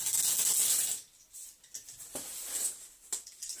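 Makedo roller, a small toothed wheel, rolled under pressure along corrugated cardboard, perforating a score line for a fold. It gives a ratchety scrape for about the first second, then fainter rubbing and a single click.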